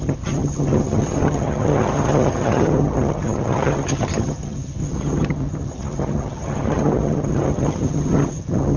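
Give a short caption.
Wind rushing over an action camera's microphone and a snowboard sliding through deep powder snow.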